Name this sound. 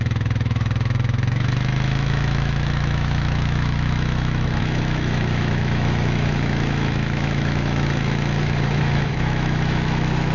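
ATV engine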